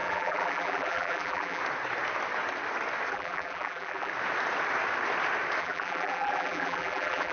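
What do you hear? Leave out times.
Audience applauding steadily: many hands clapping together, with no break.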